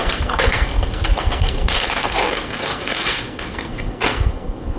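Plastic protective film crinkling and rustling as it is peeled off a wireless charging pad, a dense run of crackles that dies down about four seconds in.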